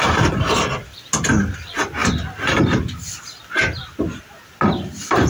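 Wooden parts of a timber goat stall being knocked and fitted into place, with irregular knocks and scrapes of wood on wood and a few sharp knocks in the second half.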